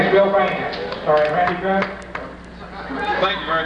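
A man's voice speaking, the words not made out, with a short pause about two seconds in.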